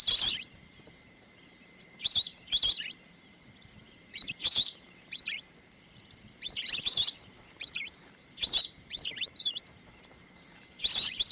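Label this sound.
whistling duck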